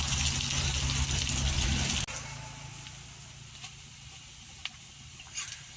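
Sliced onions sizzling in hot oil in an aluminium kadhai on a gas stove, over a steady low rumble. About two seconds in the level drops suddenly to a quieter sizzle, with a couple of light clinks of a steel ladle against the pan near the end.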